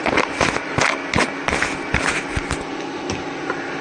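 Quick clicks and taps of a spoon and spice containers being handled while masala is added to a cooking pot: about a dozen sharp taps in the first three seconds, then only a faint low hum.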